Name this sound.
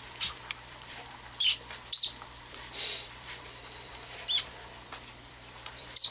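mouse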